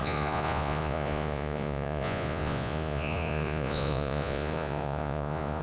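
Badminton rackets striking a shuttlecock in a rally: sharp hits spaced a second or two apart, ringing in a large reverberant hall over steady background voices.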